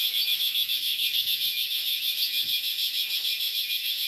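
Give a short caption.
Dusk chorus of insects: a loud, steady, high-pitched trill with a fast even pulse.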